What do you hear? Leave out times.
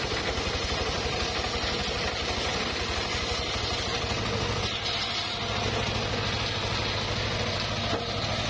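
Engine of a homemade circular sawmill running steadily.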